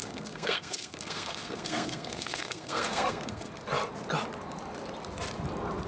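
Black Lab–pit bull mix dog making several short vocal sounds while playing in snow.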